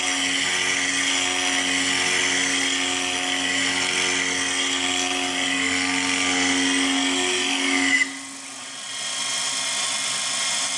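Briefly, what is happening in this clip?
CNC milling machine cutting a circular pocket in an aluminium plate with an end mill by circular interpolation: a steady spindle whine over a loud cutting screech.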